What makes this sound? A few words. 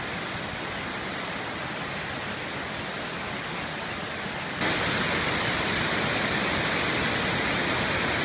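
waterfall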